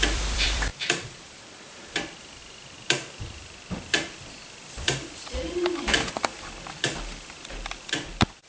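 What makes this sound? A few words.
clock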